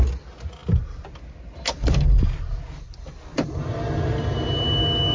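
A few knocks and thumps in the skid steer cab, the loudest about one and a half seconds in, then the CAT 226D3 skid steer's diesel engine starts from cold about three and a half seconds in and runs steadily, with a steady high beep from the cab sounding over it.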